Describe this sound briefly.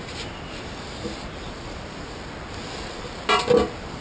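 Wire racks and fillets being set into a small metal hot-smoker box: a few light metallic clinks and taps.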